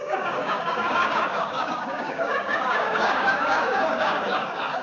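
Studio audience laughter from a laugh track, many people laughing together, starting abruptly just after the start and carrying on loud and steady.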